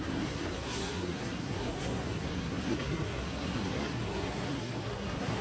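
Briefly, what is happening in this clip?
Freight train of enclosed autorack cars rolling steadily past close by: a continuous rumble of steel wheels on rail with a clickety-clack beat.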